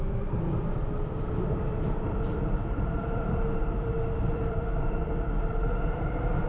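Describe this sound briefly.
Copenhagen Metro train running through a tunnel, heard from inside the train.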